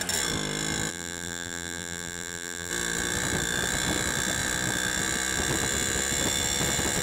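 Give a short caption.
Simson S50 moped's 50 cc two-stroke single-cylinder engine running on a test ride, freshly repaired with a new carburettor float and new contact breaker points to cure its stalling.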